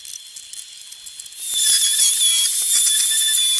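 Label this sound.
rotary tool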